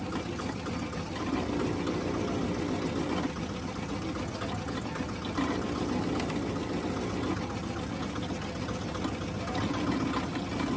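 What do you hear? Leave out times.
Motor-driven sugarcane juice crusher running steadily, its belt, pulleys and rollers crushing cane stalks.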